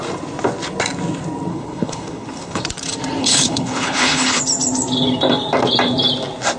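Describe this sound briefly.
Sharp plastic clicks and knocks from a car's front wing and bumper panel being handled and pushed into place by hand.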